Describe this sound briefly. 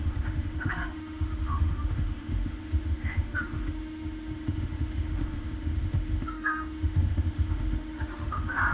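Muffled, broken-up speech heard over an online video call, with a steady hum and a low rumble underneath.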